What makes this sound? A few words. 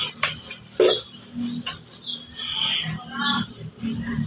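rooster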